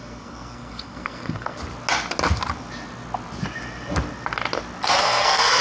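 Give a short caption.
Cordless power driver backing screws out of a plastic decoy housing.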